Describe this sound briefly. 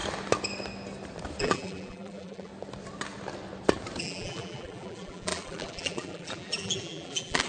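Badminton rally.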